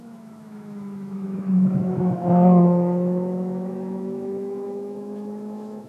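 Rally car engine passing at full throttle: it grows louder, peaks with two brief dips about one and a half to two and a half seconds in, then fades as the car pulls away with the revs climbing steadily.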